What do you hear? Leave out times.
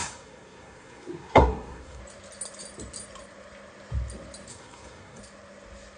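Steel kitchen utensils being handled on a countertop: several separate knocks and clinks of bowls, spoons and pans.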